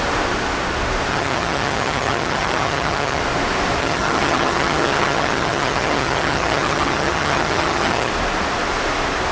Soundscapes > Other
Multiple foghorns can be heard, all quite distant and with a bit of natural reverb. The recorder was placed near the side of the ship, so the wash can be heard clearly too.
fog, ship